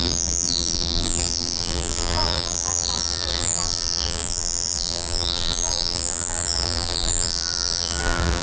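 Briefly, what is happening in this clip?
Forest birds singing: quick runs of short, high repeated chirps.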